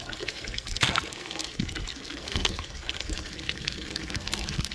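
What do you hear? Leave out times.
Water pouring and trickling, with irregular low thumps underneath.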